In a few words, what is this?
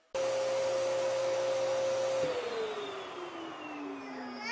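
vacuum cleaner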